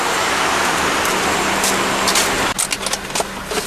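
Street traffic: a passing car's steady rush that eases off about halfway through. Near the end come a few sharp clicks as a car door is opened.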